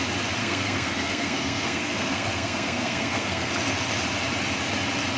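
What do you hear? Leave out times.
Kitchen range hood extractor fan running steadily: an even rush of air over a low motor hum.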